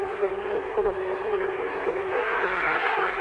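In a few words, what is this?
ship noise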